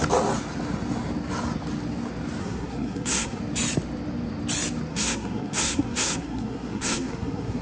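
Aerosol spray paint can sprayed in a string of short hissing bursts, about eight of them, starting about three seconds in and coming roughly half a second to a second apart, over a faint steady low hum.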